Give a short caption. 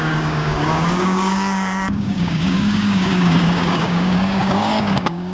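Rally car engines revving hard, their pitch climbing and dropping through gear changes as the cars pass at speed, over several cut-together passes.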